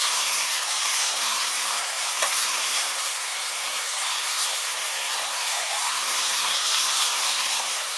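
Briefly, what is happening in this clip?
Shallow rocky stream rushing and splashing over stones.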